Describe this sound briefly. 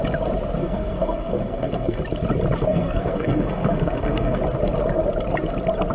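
Scuba diver breathing through a regulator underwater: continuous bubbling and gurgling.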